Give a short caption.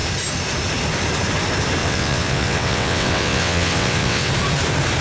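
Freight train cars rolling past close by, with a steady noise of steel wheels running on the rails.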